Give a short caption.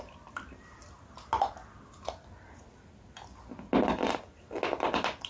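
Teeth biting and crunching a hard white slate-clay bar, close to the microphone.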